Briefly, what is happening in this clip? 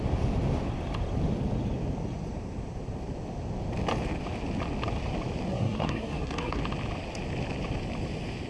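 Wind buffeting the microphone of a camera moving along a road, fading as the ride slows.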